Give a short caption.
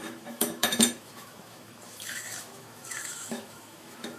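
Coconut milk trickling and splashing from a squeezed muslin cloth through a steel mesh strainer into a bowl.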